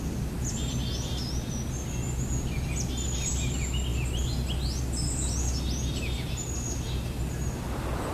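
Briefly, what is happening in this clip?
A chorus of small songbirds singing, many short high chirps and trills overlapping, over a low steady rumble.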